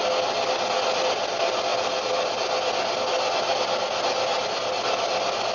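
Steady, even hiss with a faint constant hum: the background noise of the recording, with no distinct event.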